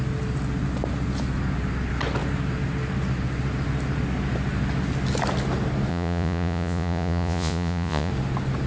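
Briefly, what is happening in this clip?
Engine idling steadily, with a few sharp clicks over it.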